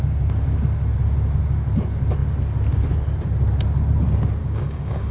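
Steady low rumble of a motorcycle on the move, with a few faint ticks over it.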